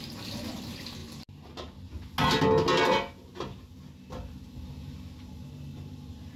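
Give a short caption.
Pots, dishes and metal cutlery clinking and clattering in irregular knocks.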